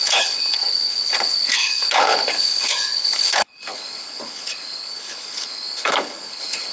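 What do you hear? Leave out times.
Steady high-pitched drone of insects, with irregular sharp taps and knocks over it, some in quick runs; the knocks are the loudest sounds.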